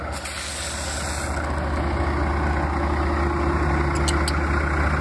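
Semi truck's diesel engine idling steadily, its low hum growing louder, with a few short high-pitched chirps about four seconds in.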